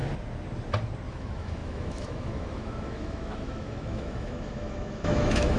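Busy street ambience with a steady low traffic rumble. A single sharp click comes about half a second in, and near the end a louder rush of noise holds two sharp clicks about half a second apart.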